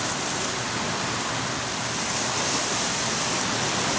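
Sea surf washing over shoreline rocks: a steady, even hiss of water without distinct wave surges.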